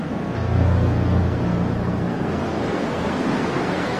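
Ocean surf, waves breaking on a beach as a steady wash of noise, with a low hum underneath that fades out about two seconds in.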